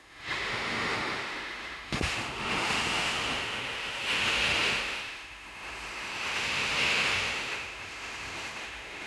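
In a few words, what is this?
sea waves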